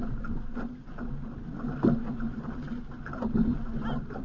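Water rushing and splashing along the hull of a paddled outrigger canoe in choppy water, with irregular splashes about once a second as the paddles dig in. Wind rumbles on the microphone underneath.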